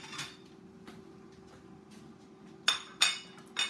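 Crockery handling: a soft clatter of dishes as a plate is taken from a cupboard, then three sharp, ringing clinks of a plate and kitchen knife knocking against the counter and cutting board near the end.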